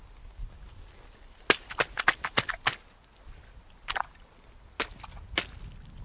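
Footsteps crackling through dry grass and reed stems on a pond bank: a quick run of sharp snaps about one and a half seconds in, then a few single snaps, over a low rumble of wind on the microphone.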